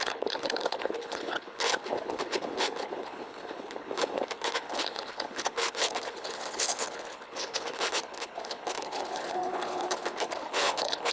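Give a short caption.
Scattered metal clicks and rattles of hand tools working on the carburetor of a Yamaha Warrior 350 ATV, its engine off.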